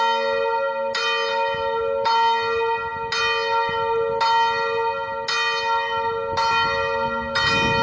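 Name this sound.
church bell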